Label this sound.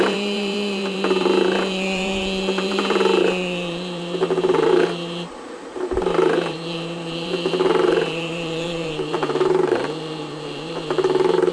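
humming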